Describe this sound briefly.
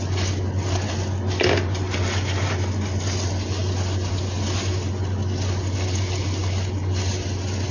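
Sliced pork being mixed by a gloved hand in a stainless steel bowl.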